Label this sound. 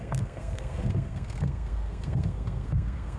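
freight train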